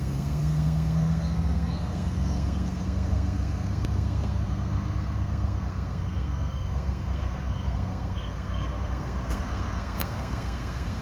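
Deep, steady engine rumble with cars passing. A row of faint, short high beeps comes about halfway through.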